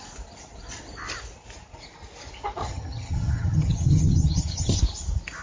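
Handling of an electric pump motor being put back together: a low rumble from about three seconds in, with one sharp knock of a hammer on the metal motor housing near the five-second mark. A hen clucks faintly twice in the background.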